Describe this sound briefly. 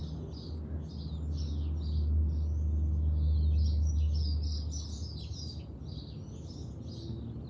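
Many small birds chirping and singing continuously, a dense chorus of short, high calls.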